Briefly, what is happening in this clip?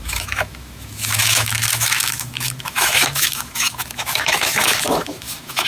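Paper pages of a handmade junk journal rustling and crinkling in several bouts as a tucked-in card is handled and a page is turned.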